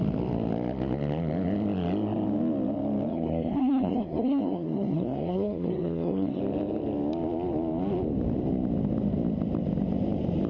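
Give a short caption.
250 cc four-stroke motocross bike engine heard from the rider's own mount, revving up and down over and over as the throttle is opened and shut through the corners and jumps, with the pitch climbing in each gear and dropping at each shift or braking. The sound is muffled, most of it low, as through a camera's waterproof case.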